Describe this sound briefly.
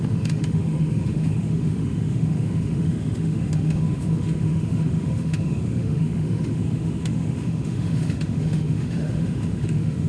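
Steady low rumble of a jet airliner's engines and rushing air heard inside the passenger cabin, with a faint steady high whine over it.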